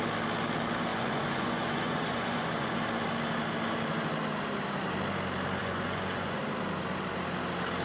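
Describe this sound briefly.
Massey Ferguson 4355 tractor's diesel engine running while driving across a field, heard from the bonnet.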